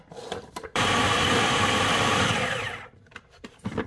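Food processor running for about two seconds, mixing dry vital wheat gluten with seasoning and a little oil, then winding down and stopping. A few light clicks and knocks from the bowl come just before it starts.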